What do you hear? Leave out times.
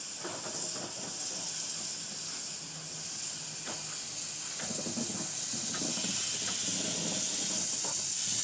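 Caledonian Railway 0-4-4 tank steam locomotive No. 419 (55189).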